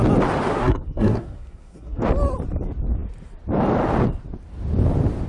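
Rushing wind buffeting the microphone on a Slingshot reverse-bungee ride capsule as it swings and bounces, coming in repeated loud surges about a second apart.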